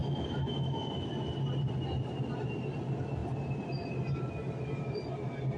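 İzmir Metro train running, heard from inside the car: steady low rumble from the wheels and car body, with a single high whine that falls slowly and evenly in pitch, the drive whine of a train slowing down.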